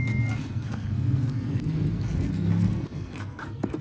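A motor vehicle engine running with a steady low hum for about three seconds, then dropping away, followed by a few light clicks as the pressure washer's box is being opened.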